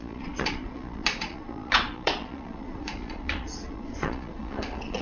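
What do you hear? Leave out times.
A latch being worked by hand.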